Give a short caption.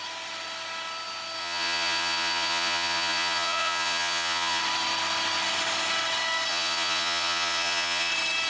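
Table-mounted router running at speed with a cove bit, a steady high whine.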